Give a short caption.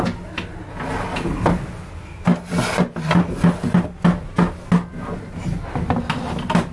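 Small wooden dollhouse furniture being handled and set down on the dollhouse's wooden floor.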